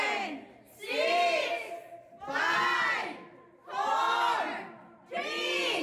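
A group of adults and children shouting together in unison: about five loud calls, evenly spaced about a second and a half apart.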